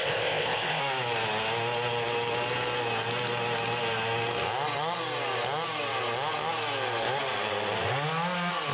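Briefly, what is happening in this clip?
Two-stroke chainsaw cutting into the trunk of a large red fir snag during felling.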